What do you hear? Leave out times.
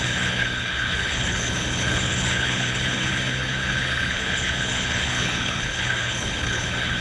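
Honda Astrea's small single-cylinder four-stroke engine running as the motorcycle rides along.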